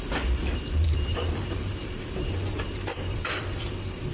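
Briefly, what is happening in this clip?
Scattered light metallic clicks and knocks of a pickup's front brake caliper and pads being handled and fitted by hand, over a faint low hum.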